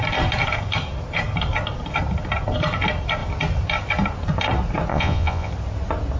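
Irregular light clicks and taps of a small precision screwdriver turning tiny screws in a 2-inch cinewhoop drone's frame, with the tool knocking against the parts as they are handled.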